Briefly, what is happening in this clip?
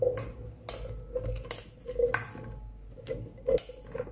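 A black plastic spoon stirring a stainless steel mixing bowl full of small soft-plastic toy figures.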